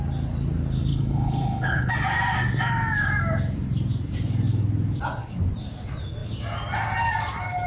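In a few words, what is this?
rooster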